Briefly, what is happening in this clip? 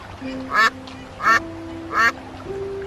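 Duck quacking: a series of about five short quacks, spaced irregularly, over faint steady held tones.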